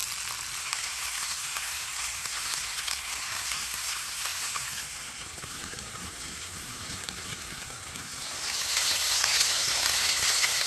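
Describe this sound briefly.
Homemade sausages frying in melted pork lard in a wide pan over a wood fire: the fat sizzles steadily.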